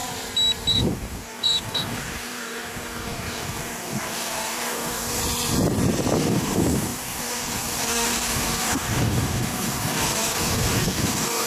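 DJI Mini 3 Pro quadcopter hovering low nearby, its propellers giving a steady hum, with gusts of wind buffeting the microphone. About half a second in, four short high beeps sound.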